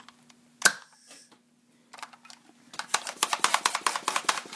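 A Buzz Bee Panther air-pressure dart blaster fires with one sharp crack about a second in, followed by a short hiss of released air. Rapid clicking runs through the last two seconds.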